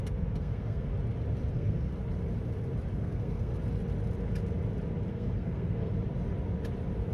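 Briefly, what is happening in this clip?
Steady road noise inside a moving car's cabin, driving at about 60 km/h: tyres on the road and a low, even rumble.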